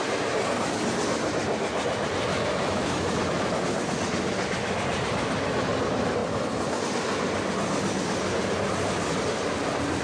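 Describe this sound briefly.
Freight train cars rolling past on steel wheels in a steady, loud rail clatter: centerbeam lumber cars giving way to boxcars.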